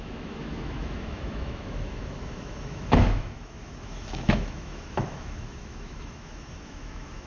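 A car door shuts with a solid thud about three seconds in. The rear door is then unlatched and opened, with two sharper knocks a little over a second and two seconds later, over a low steady hum.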